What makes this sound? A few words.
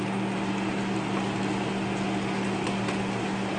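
tongs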